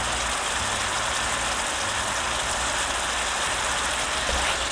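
Chicken stew simmering in a frying pan, bubbling and sizzling in a steady hiss over a low rumble.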